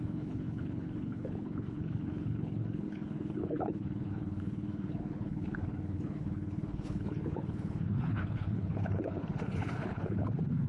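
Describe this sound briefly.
A motorboat engine drones steadily, its pitch stepping a few times, with water washing and scattered small clicks over it.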